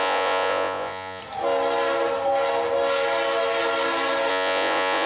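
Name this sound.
train horn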